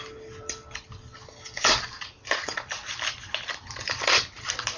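Foil Yu-Gi-Oh booster pack crinkling and crackling in the hands as it is torn open, a quick series of sharp crackles with the loudest about two seconds in.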